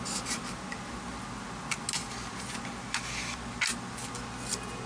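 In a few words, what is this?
plastic bag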